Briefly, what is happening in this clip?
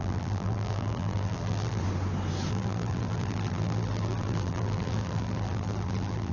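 Steady low electrical hum with an even hiss of background noise, unchanging throughout, under the soft rubbing of a cloth duster wiping a chalkboard.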